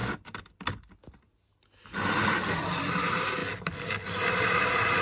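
A few clicks and taps as the model and its crocodile-clip test lead are handled. Then, about two seconds in, the Tri-ang R.52 tank locomotive's small electric motor starts running steadily, driving its wheels on the rolling road.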